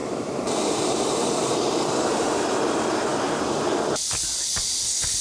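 Water from a garden hose spray nozzle rinsing a pig's head: a steady rushing spatter that cuts off suddenly about three and a half seconds in. A steady high hiss with a few faint knocks follows.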